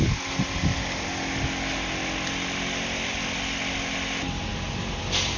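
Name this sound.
machine hum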